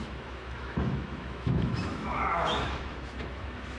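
Two short thumps a little under a second apart, a man's feet and weight landing on an El Camino's sheet-metal bed floor as he climbs into the bed.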